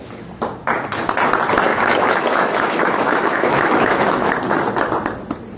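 Audience applauding: many people clapping, starting about half a second in and dying away near the end.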